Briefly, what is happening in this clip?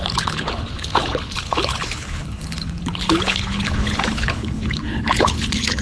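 Light, irregular splashing and dripping of water: a small rainbow trout thrashing as it is brought in from the pond.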